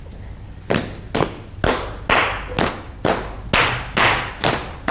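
Hands clapping in a slow, steady beat of about two claps a second, starting about a second in.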